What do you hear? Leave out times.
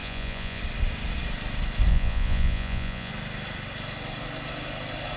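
Radio-controlled walk-behind lawn mower running as it drives across a lawn.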